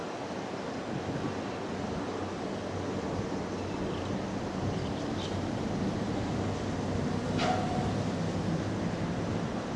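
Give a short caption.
Kintetsu electric train approaching, its rumble slowly growing louder.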